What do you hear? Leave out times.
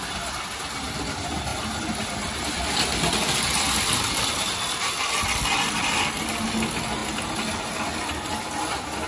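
Single-motor Lionel #42 tinplate model electric locomotive running on its track: a steady motor hum with the wheels rattling along the rails.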